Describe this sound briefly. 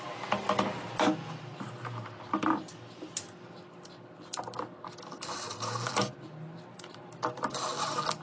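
Irregular clicks, taps and short rattling scrapes of the hard plastic instrument-cluster housing being handled and fitted together, with a few longer rustling stretches.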